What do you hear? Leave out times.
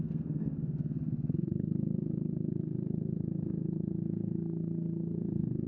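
TopTrail TopLet four-stroke moped engine running under way, its pitch dropping and rising a few times as engine speed changes with the throttle. It has a newly fitted chain tensioner, which the owner says takes away the chain noise.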